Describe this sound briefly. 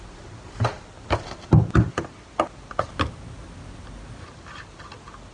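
Knocks and thuds as small objects such as film canisters and lenses are set down on a tabletop.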